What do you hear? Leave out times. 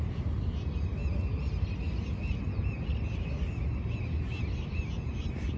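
Outdoor ambience.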